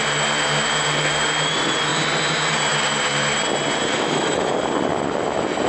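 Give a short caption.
Quadcopter's four electric motors and balanced APC 11x4.7 propellers droning and whining close to the onboard microphone, the pitch wavering up and down as the throttle changes.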